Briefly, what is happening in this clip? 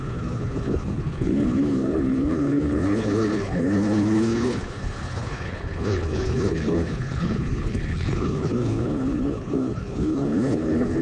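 Yamaha 250 two-stroke motocross bike's engine being ridden hard, its revs climbing and dropping again and again.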